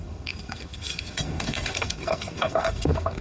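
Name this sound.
cutlery on plate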